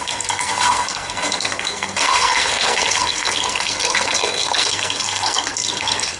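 Boiled eggs frying in shallow hot oil in an aluminium pot: a fine, steady crackling sizzle that grows louder a little over one and a half seconds in. It cuts off abruptly just before the end.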